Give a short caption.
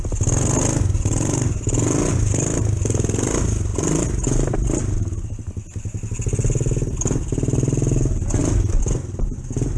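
ProTork TR100F mini dirt bike's small four-stroke single-cylinder engine running under way.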